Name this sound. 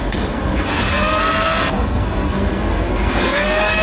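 cordless drill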